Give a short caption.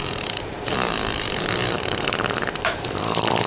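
A very long fart.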